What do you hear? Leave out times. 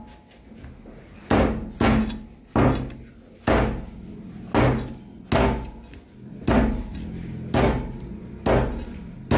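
Meat cleaver chopping a country chicken into pieces on a wooden log chopping block.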